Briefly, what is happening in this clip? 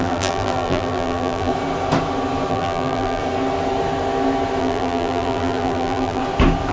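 Steady running hum of a vehicle heard from inside, several tones held level, with a few sharp knocks.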